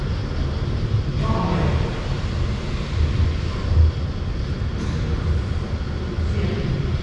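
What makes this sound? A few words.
robot gripper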